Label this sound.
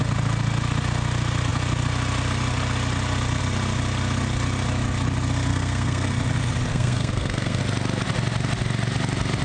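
model aircraft engine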